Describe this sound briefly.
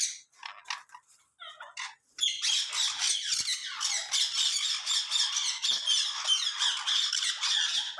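Many caged parrots squawking and chattering at once, their shrill calls overlapping almost without a break.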